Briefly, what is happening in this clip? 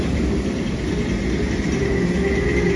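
Jet ski engine running hard and steady, pumping water up a hose to a flyboard, with the rush of the water jets.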